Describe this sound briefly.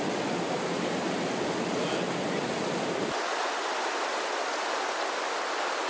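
Steady rushing of a river's whitewater standing wave.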